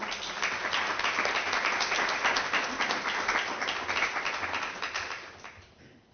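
Audience applauding, dense clapping that starts just after the name is called and dies away near the end.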